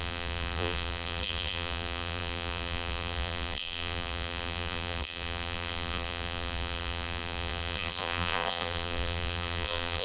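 Handling noise from hand desoldering on a ZX81 circuit board: two sharp clicks about a second and a half apart, then a longer scraping rustle near the end as the board and soldering iron are moved.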